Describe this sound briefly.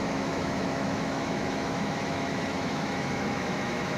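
Dry rice polishing machine running steadily while polishing rice, a continuous loud mechanical drone with a steady hum and whine.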